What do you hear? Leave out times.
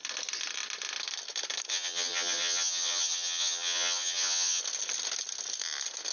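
A swarm of Hexbug Nano vibrating toy bugs buzzing and rattling as they skitter over the plastic floors, walls and tubes of their habitat.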